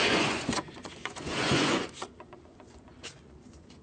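Vintage Philco television cabinet scraping twice as it is shifted and turned on concrete, each scrape lasting under a second, followed by a few light knocks.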